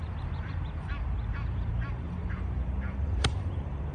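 A golf wedge striking the ball off turf: one sharp click about three and a half seconds in. Before it, a bird calls repeatedly in a series of short notes.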